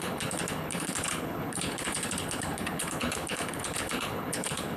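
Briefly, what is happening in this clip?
Continuous typing on a 60% mechanical keyboard with Kailh Box Jade clicky switches on a brass plate in an acrylic case, with PBT keycaps.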